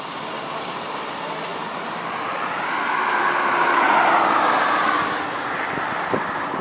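A car passing on the street, its tyre and engine noise swelling to a peak about halfway through and then fading away, over light wind on the microphone.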